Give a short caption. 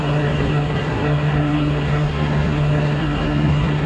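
V/Line VLocity diesel railcar running into the platform and passing close, its underfloor diesel engines giving a loud, steady low drone over wheel and rail noise.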